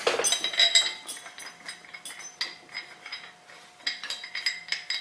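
Steel chain and lift hook of a Hoyer lift clinking as a nylon lifting strap is hooked on: a run of light metallic clinks, busiest in the first second and again near the end.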